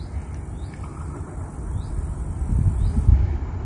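Insects chirring steadily and high, with a few short bird chirps, over a low rumble of a distant passenger train approaching. The rumble swells about three seconds in.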